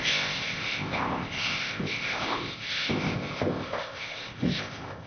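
Irregular rough scraping strokes of a hand tool working a building mix in a bucket.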